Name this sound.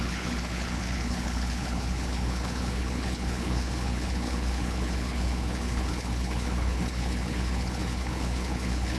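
tractor engine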